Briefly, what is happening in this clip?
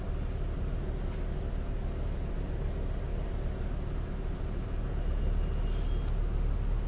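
Cabin sound of a New Flyer D40LF city bus with a Cummins ISL9 diesel: the engine idles steadily.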